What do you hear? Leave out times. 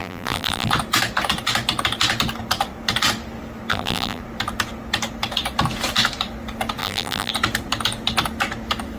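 Typing on a full-size membrane office keyboard: a continuous, uneven run of keystroke clicks. A faint steady low hum runs underneath.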